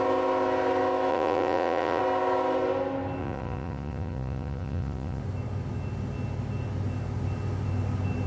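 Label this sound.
train horn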